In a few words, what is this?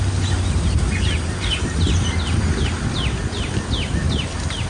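bird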